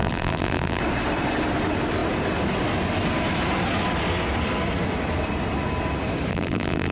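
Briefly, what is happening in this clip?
British Rail Class 31 diesel locomotive's English Electric V12 engine running as the train passes close by, mixed with the rumble of coach and locomotive wheels on the rails.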